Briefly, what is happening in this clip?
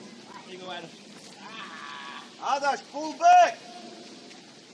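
Scattered calls and shouts from players and sideline spectators during a youth soccer match.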